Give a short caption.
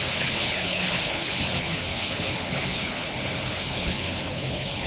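Steady hiss of food cooking in the hot wok of an automatic stir-fry machine.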